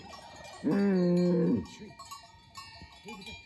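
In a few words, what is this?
cowbell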